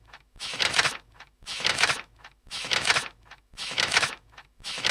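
A crackling, crunching noise that repeats in a steady rhythm about once a second, each burst lasting about half a second.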